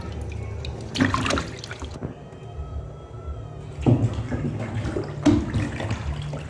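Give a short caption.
Water sloshing and splashing in a plastic basin in a steel sink as vegetables and raw pork are washed by hand.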